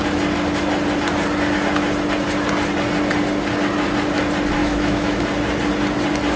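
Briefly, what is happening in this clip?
Fingers pressing and spreading rice-flour dough thin on an oiled banana leaf, making faint soft rubbing sounds and scattered light ticks over a steady low hum.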